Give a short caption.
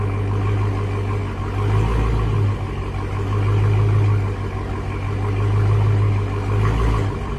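2016 Dodge Challenger Hellcat's supercharged 6.2-litre Hemi V8 running on a chassis dyno during a test pull. It idles with a couple of brief throttle blips.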